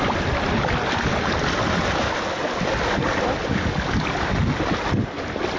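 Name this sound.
sea water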